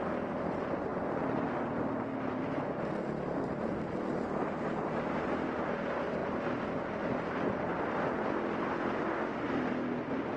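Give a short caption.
Dirt bike engine running while riding along a dirt trail, heard from the rider's helmet, its note rising and falling with throttle and gear changes.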